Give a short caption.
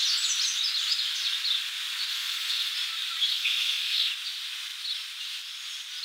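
A dense chorus of wild birds calling and chirping.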